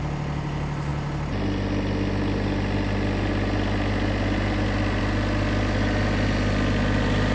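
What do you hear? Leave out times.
Compact tractor's engine running steadily at a low idle.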